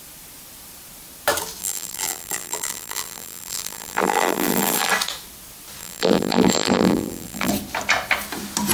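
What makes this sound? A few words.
metal lathe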